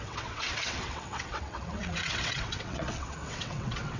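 Vine foliage rustling and wire netting rattling in a few short bursts as an overgrown trellis of pipes and chicken wire is pulled and shaken by hand.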